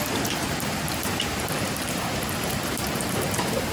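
Rain pattering steadily, with scattered sharp drips ticking through it.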